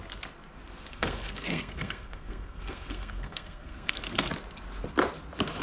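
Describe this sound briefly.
A cardboard box being slit open with a box cutter and its flaps pulled back: scattered scrapes, taps and rustles of cardboard.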